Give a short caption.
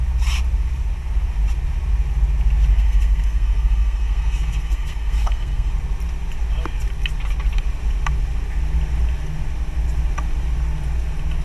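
Steady low rumble of the fishing boat's engine running while trolling, with a few light clicks and knocks of tackle being handled.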